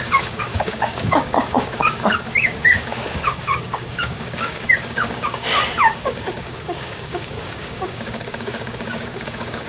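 Young Miniature Schnauzer puppies whimpering: many short high-pitched cries, several falling in pitch, coming thick and fast for the first six seconds or so and then thinning out.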